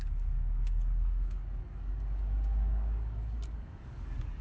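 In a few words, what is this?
wiring connector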